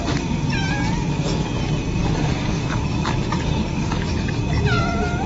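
A cat meowing twice: a short meow about half a second in, then a longer one about four and a half seconds in whose pitch rises and falls. A few faint clicks fall between them.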